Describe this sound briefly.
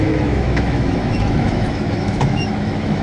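Case Maxxum 125 tractor's six-cylinder diesel engine running steadily under load while pulling a stubble cultivator through the soil, heard from inside the cab.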